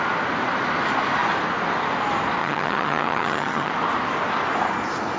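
Steady wash of distant city traffic noise rising from the streets far below, with no distinct events standing out.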